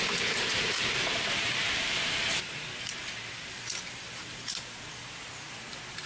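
A few sharp, isolated clicks and taps of hand tools being handled on a solid-surface countertop. A steady background hiss cuts off abruptly about two seconds in, and it is quieter after that.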